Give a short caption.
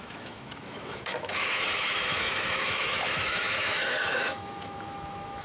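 Light clicks and rattles around a parked Ducati Panigale 1199 with its engine off.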